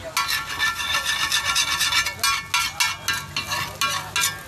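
Metal spatula scraping and striking a large flat griddle while working an egg mixture, in quick uneven strokes with a ringing metallic edge. The strokes start about a third of a second in and grow sharper in the second half.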